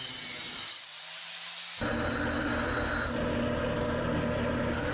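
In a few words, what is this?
power tools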